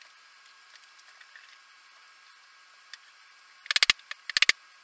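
Two quick clusters of sharp clicks and taps about half a second apart, a little past the middle, followed by a couple of fainter ticks, over a faint steady hiss.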